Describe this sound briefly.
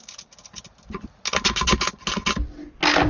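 Hand socket ratchet clicking in repeated short bursts of rapid clicks as bolts are tightened into the captain's chair base.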